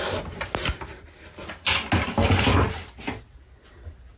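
Empty cardboard box being picked up and moved off a table: a sharp click just under a second in, then a knock and a brief rustling scrape of cardboard around two seconds in.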